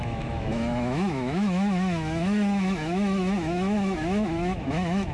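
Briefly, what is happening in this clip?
A 2003 Yamaha YZ125's single-cylinder two-stroke engine under riding load, its pitch rising and falling again and again as the throttle is worked.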